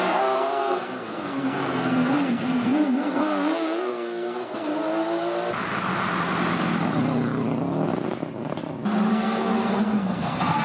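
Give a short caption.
Rally cars, Škoda Fabias and a Ford Focus WRC, driven hard past the microphone one after another. Their engines rev up and drop back repeatedly through gear changes and braking. The sound cuts abruptly from one car's pass to the next a few times.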